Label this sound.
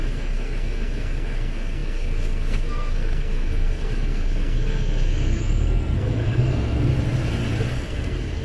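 truck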